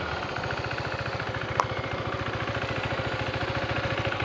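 KTM Duke 390's single-cylinder engine idling with an even, rapid putter, settling down from a throttle blip at the start and slowly getting a little louder. A single short click about two seconds in.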